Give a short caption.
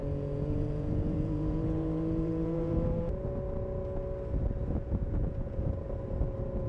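Tuk-tuk's small engine running hard at road speed, heard from inside the open cab; its note rises slowly and jumps in pitch a couple of times along the way.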